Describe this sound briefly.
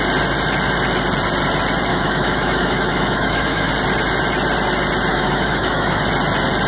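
A tractor's diesel engine running steadily while it powers a timber-loading crane.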